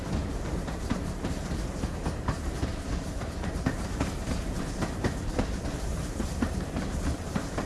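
GWR Collett Goods 0-6-0 steam locomotive running along the line: a steady low rumble with irregular clicks and clanks.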